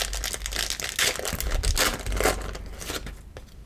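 Paper-and-foil wrapper of a Pro Set 1990/91 football card pack being torn open by hand, with crinkling crackles. The loudest tears come about a second in and again about two seconds in.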